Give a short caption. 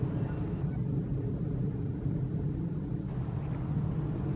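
A steady low rumble with a hum runs throughout.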